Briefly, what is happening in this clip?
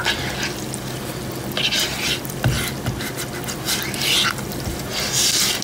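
Silicone spatula stirring a thin flour-and-water batter in a nonstick pan: faint sloshing and scraping, with two soft knocks of the spatula against the pan.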